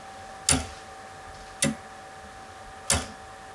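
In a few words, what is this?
clock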